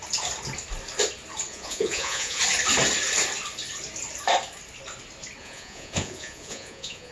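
Water splashing and sloshing in a bathtub while a dog is washed, in irregular bursts with a few sharp knocks, the loudest about four and a half seconds in; it quietens over the second half.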